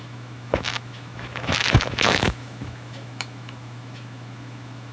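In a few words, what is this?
laptop button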